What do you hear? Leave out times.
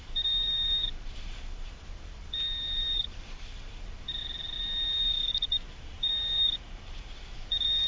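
Handheld metal-detecting pinpointer beeping as it is probed through the sand of a dig hole.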